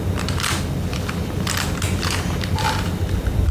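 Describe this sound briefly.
A 3x3 Rubik's cube being turned by hand.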